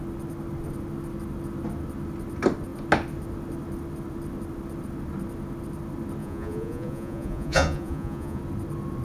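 Train driver's cab running with a steady hum and a constant low tone. Two sharp clicks come about a third of the way in and another near the end. In the last few seconds a whine rises in pitch, typical of the traction motors as the train picks up speed.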